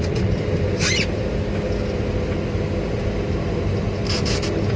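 Steady low engine and tyre hum of a car rolling slowly, heard from inside the cabin, with a couple of brief high squeaks, one about a second in and another after four seconds.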